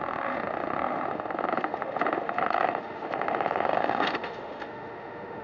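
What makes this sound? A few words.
wooden boards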